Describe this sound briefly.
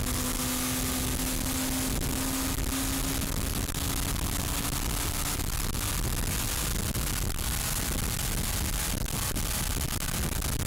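Porsche Carrera 2.7 RS air-cooled flat-six, freshly run in with new cams, running very loud under load on an engine dyno. Its pitch climbs slowly and steadily as the revs rise from about 2,400 to 6,600 rpm in a power run.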